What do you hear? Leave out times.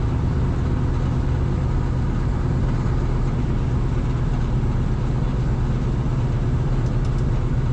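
Ford Tri-Motor's radial engines running steadily while the plane taxis, a loud, even low drone heard from inside the cabin.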